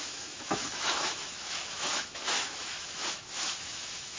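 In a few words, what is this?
straw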